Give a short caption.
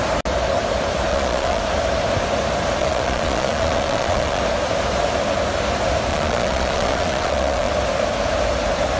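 Loud, steady rush of wind and engine noise inside a transport aircraft's cargo hold with the rear ramp open in flight.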